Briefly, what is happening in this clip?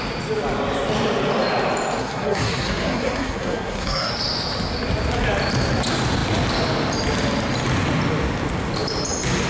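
Basketball being dribbled and bounced on a gym court, with players calling out and the echo of a large sports hall.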